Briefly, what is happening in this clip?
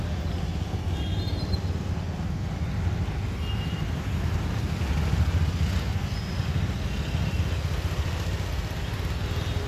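Road traffic on a wet street: motorcycles and cars passing, with a heavy low rumble throughout.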